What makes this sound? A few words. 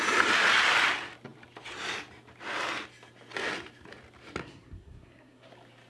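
sheet pan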